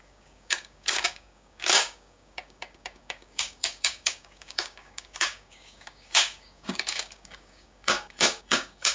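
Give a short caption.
Sharp plastic clicks, snaps and short rustles from unboxing and handling the DX Valvarusher toy sword.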